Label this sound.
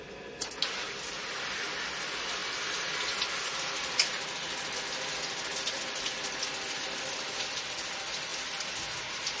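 shower water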